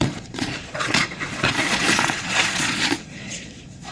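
Cardboard box flaps being pulled open, with a few sharp clicks and creaks, the loudest about a second in, followed by purple crinkle paper shred rustling and crackling as small hands dig into it.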